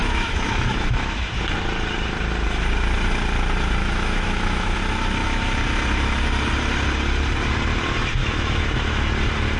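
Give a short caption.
Go-kart engine heard from on board, running hard through laps, its pitch climbing on the straights and falling away into the corners again and again.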